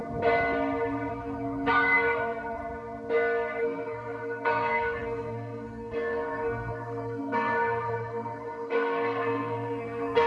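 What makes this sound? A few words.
church bell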